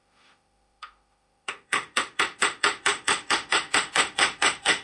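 Hammer blows on a socket held as a drift against the seized piston of a Triumph TR7 clutch master cylinder clamped in a vise. After a couple of faint clicks, a fast, even run of metallic strikes begins about two seconds in, about four to five a second, each ringing briefly. This is an attempt to drive the stuck piston free.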